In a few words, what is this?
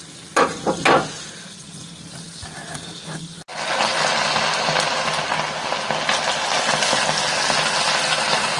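frying oil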